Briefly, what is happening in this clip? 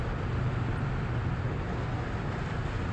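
Motorcycle riding in city traffic: a steady, loud rush of engine, wind and road noise on an action camera's microphone.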